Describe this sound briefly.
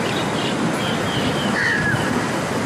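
Birds calling faintly: short high chirps and calls scattered throughout, some in quick runs of three or four notes, over a steady outdoor hiss.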